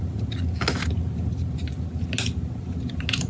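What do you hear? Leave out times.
Tarot cards being handled and laid down one at a time: faint, scattered soft taps and card slaps, about nine in all, over a low steady room hum.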